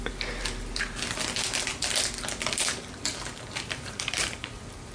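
Candy bag crinkling, with irregular small rustles and crackles as a hand rummages inside it.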